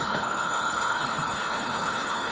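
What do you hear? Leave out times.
Handheld heat gun from National Shrink Wrap running on low, a steady airy hiss with a faint motor whine as it blows hot air over soy wax candle tops to smooth them.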